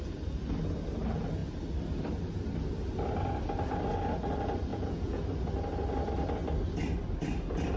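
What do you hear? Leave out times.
Train carriage running along the track, heard from inside: a steady low rumble with several short bursts of rapid wheel clicks over rail joints.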